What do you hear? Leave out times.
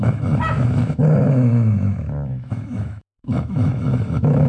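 Fierce dog growling, with deep sliding growls and a quick run of sharp barks.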